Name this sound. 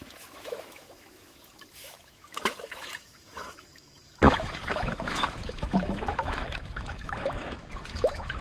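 water splashing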